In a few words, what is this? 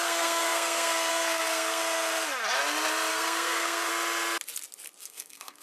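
blender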